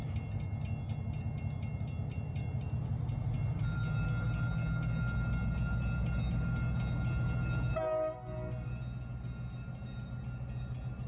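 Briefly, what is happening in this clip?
Western-Cullen-Hayes mechanical crossing bell ringing with rapid strokes over the low rumble of diesel locomotives passing through the crossing.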